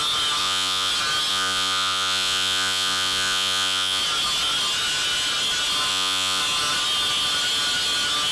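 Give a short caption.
Handheld angle grinder running steadily with its disc pressed against the rusty steel of a machete blade, grinding it down to bare steel.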